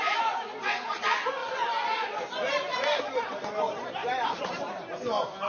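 Several people's voices talking and calling out at once, overlapping chatter with no single clear speaker.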